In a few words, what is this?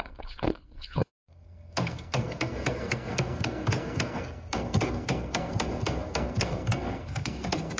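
freezer frost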